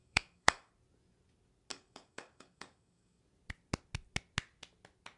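A series of sharp clicks made with the hands: three, then five, then a quicker run of about nine.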